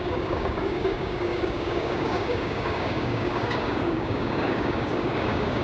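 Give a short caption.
Train rolling past.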